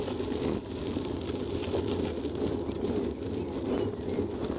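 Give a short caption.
Mountain bike tyres rolling fast over a gravel path, a steady rumble with wind on the microphone and scattered clicks and rattles from bumps.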